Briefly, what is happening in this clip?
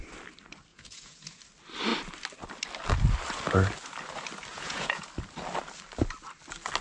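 Footsteps and rustling through dry sagebrush and grass, with scattered small snaps of twigs.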